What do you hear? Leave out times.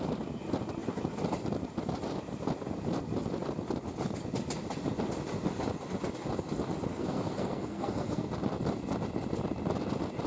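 Electric suburban local train (EMU) running at speed, heard from an open door: steady rumble of wheels on the rails with a continual irregular clatter of clicks.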